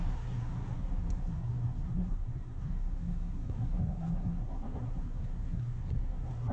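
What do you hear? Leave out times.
A steady low mechanical hum with a rumble underneath, with a few light clicks from handling small laptop parts.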